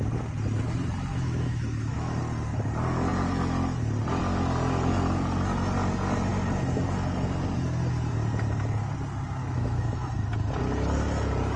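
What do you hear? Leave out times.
Honda ATV's single-cylinder four-stroke engine running under way as the quad is ridden, its pitch rising and falling several times with the throttle.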